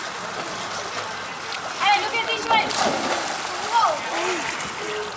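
Swimmers splashing in a pool, a steady wash of water noise, with children's high-pitched calls breaking in twice, about halfway through and again near the end.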